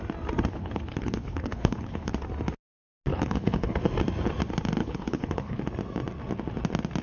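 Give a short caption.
Fireworks display: a dense, irregular run of bangs and crackling bursts over a low rumble.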